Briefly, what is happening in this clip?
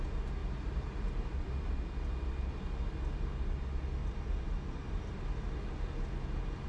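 Steady background noise in an Airbus A310 cockpit on the ground: a continuous low hum and rush from the aircraft's running engines and air systems, with a few faint clicks.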